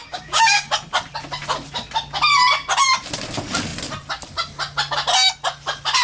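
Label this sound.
rooster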